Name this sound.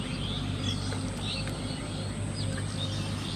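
birds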